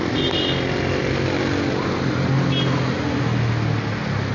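Traffic on a wet street: vehicle and motorcycle engines running over a steady wash of road noise, with the voices of a crowd mixed in.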